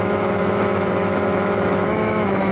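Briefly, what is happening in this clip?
DJI Phantom quadcopter's motors and propellers whirring steadily in a hover, heard from the camera on board.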